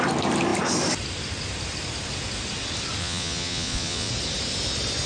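About a second in, boat noise and voices cut away to a steady evening insect chorus: thin, high, even trilling over a faint hiss.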